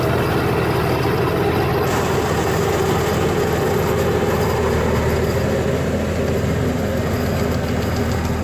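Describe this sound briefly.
John Deere 5305 tractor's three-cylinder diesel engine running steadily under load as it drives a rotavator through wet paddy-field mud, growing slightly fainter as the tractor moves away.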